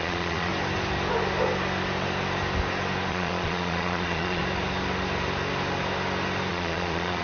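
Steady electric-motor hum and whir of a woodworking machine running without cutting. There are a couple of brief soft knocks in the first three seconds.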